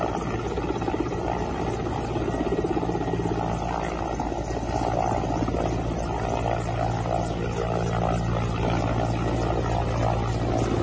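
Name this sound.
helicopter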